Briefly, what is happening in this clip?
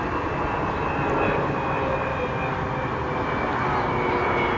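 A steady engine drone whose pitch sinks slowly, heard over a constant rushing noise.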